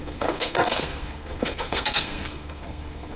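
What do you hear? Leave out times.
Irregular clicks, knocks and short scrapes of a screwdriver and hands on the plastic fan housing of a kitchen range hood, as the fan motor is fastened down with a self-tapping screw.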